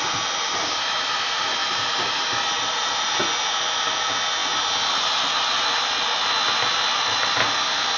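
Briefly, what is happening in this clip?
Wagner electric heat gun running steadily, a whine over the rush of hot air, heating vinyl wrap film so it can be stretched. A few small clicks now and then.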